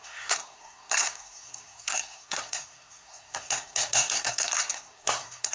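Sharp clicks and tinkles of shattered microwave door glass as an arrow is jabbed into it by hand: a few separate clicks, a quick run of them about halfway through, then a few more near the end.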